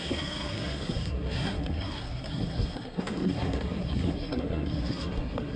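Steady wind and water noise on an open fishing boat at sea, with wind buffeting the microphone.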